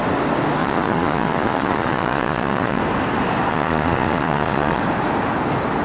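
Three-car diesel multiple unit pulling away down the line, a steady distant engine and wheel rumble.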